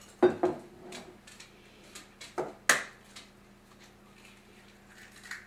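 An egg being cracked on the metal bowl of a stand mixer: two pairs of sharp taps, about half a second in and again just before three seconds, then faint handling sounds as the shell is pulled apart.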